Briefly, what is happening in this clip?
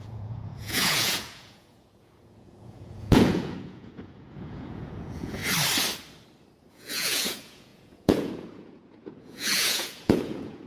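Pyro Demon 16 oz sky rockets going off.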